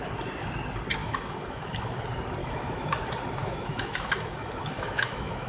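Mechanical keyboard keys being pressed: faint, irregular clicks and clacks of individual keystrokes.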